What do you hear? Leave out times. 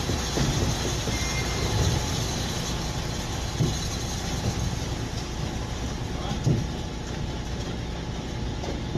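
Heavy truck engine running with a steady low rumble as concrete is pumped into the insulated concrete wall forms.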